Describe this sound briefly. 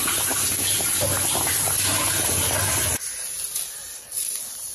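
Fish curry boiling hard in a metal pan: a dense bubbling, sputtering hiss.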